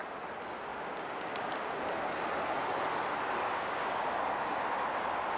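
Steady city street traffic noise, a continuous rush that grows a little louder about one and a half seconds in.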